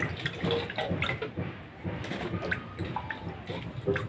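Hands sloshing ber fruits around in water in a steel basin to wash them, with irregular splashes and small clicks.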